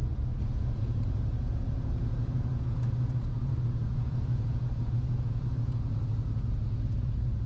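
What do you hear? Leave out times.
Car driving on a wet road in the rain, heard from inside the cabin: a steady low rumble of engine and tyres under a fainter hiss of rain and water.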